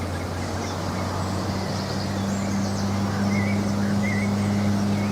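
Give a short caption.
Small birds calling in short chirps now and then over a steady rush of flowing river water.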